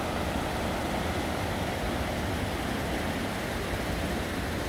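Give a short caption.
Bicycle tyres rolling over a gravel towpath, a steady, even rushing noise.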